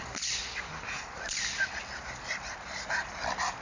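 Two sharp whip cracks about a second apart near the start, a protection-training helper agitating a Rottweiler. Fainter short knocks and patters follow as the dog runs on its leash.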